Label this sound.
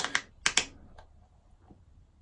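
bottle cap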